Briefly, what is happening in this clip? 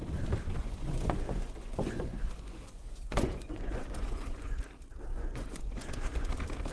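Canyon Sender downhill mountain bike ridden fast down a rough dirt trail: tyres running over dirt and stones and the bike rattling, with frequent sharp knocks from hits.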